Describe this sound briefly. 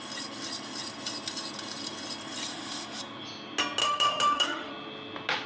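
Metal spoon stirring a thin sauce in a metal bowl, a steady scraping and clicking of the spoon against the bowl.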